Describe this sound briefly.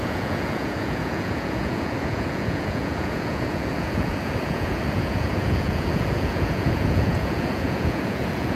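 Waves washing in on a sandy beach, a steady rush of surf.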